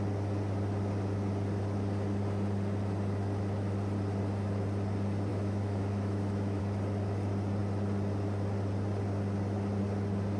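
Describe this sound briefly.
Cockpit noise of a Beechcraft Super King Air 350 in flight: the twin turboprop engines and propellers keep up a loud, steady drone with a deep hum of constant pitch, over a wash of rushing noise.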